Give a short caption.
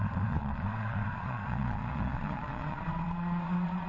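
Rotax Max Senior 125 cc single-cylinder two-stroke kart engine heard close up at racing speed. Its pitch drops as the driver lifts into corners and climbs again on the exits, several times over.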